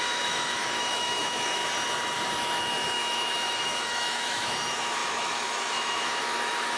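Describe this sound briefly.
Handheld electric car-drying blower switching on and running steadily with a high whine, blowing rinse water off the car's paint.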